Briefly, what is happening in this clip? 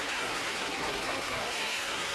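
Helicopter rotor and engine noise at the open cabin door, loud and distorted, with the rapid chop of the blades.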